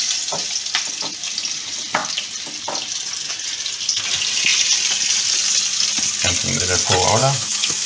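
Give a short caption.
Flour-dredged chicken pieces frying in hot oil, a steady sizzle with scattered crackles and pops.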